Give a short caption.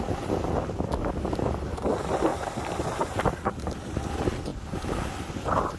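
Wind rushing over the phone's microphone during a ski descent, with the skis scraping and hissing on groomed snow in irregular strokes.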